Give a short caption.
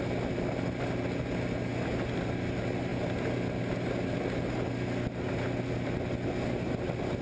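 Motorboat's outboard engine running at speed.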